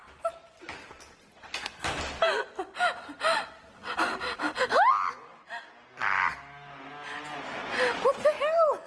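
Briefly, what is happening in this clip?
Women gasping, letting out short squeals and exclamations, and laughing nervously in alarm.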